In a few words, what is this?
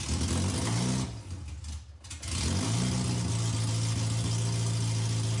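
car engine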